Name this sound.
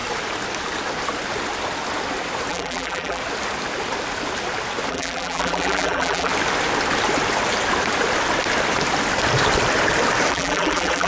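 stream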